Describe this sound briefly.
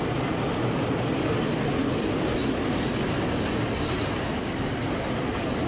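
Passenger train carriage running on the rails, a dense rumble with wheels clicking over rail joints. It eases off as the train slows into a station.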